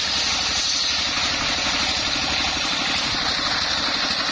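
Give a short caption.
Single-cylinder stationary diesel engine running steadily, belt-driving a homemade circular sawbench with its blade spinning.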